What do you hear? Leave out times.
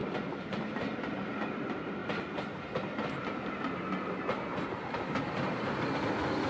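A heritage passenger train passing close by.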